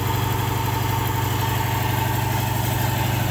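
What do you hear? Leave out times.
Sand-suction dredge's engine running steadily under load with an even, fast chug, driving the pump that sucks up sand.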